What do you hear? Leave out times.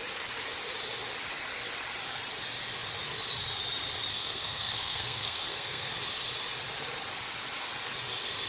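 Angle grinder with a sanding disc running against a wooden blank spinning on a lathe: a steady high whine over an even sanding hiss, the whine's pitch wavering slightly as the pad is worked over the surface.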